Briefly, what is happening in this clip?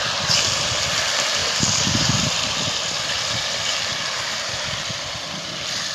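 Raw mutton pieces sizzling steadily as they hit hot oil with fried onion and turmeric.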